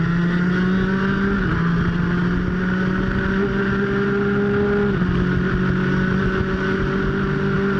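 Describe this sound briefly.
Superkart engine running at high revs, heard onboard with a constant rush of wind and road noise.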